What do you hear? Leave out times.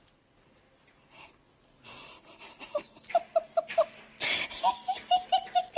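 A person laughing hard.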